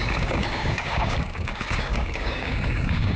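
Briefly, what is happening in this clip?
Mountain bike descending a dirt and rock singletrack: knobby tyres rolling and crunching over the ground, with frequent knocks and rattles from the bike over bumps and roots.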